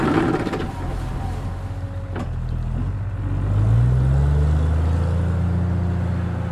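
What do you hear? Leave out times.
Mono-boom almond tree shaker at work: its engine runs steadily, dipping and rising in pitch between trees.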